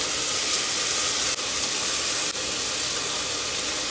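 Seasoned chunks of meat sizzling in hot lard in an open pressure cooker as they brown, a steady frying hiss.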